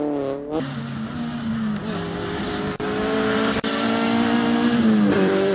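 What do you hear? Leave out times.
Rally cars driving past at speed, their engines revving up and dropping back through gear changes, with tyre noise.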